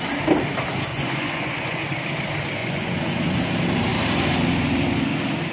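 Steady engine hum of idling or passing road traffic, with a short knock about half a second in.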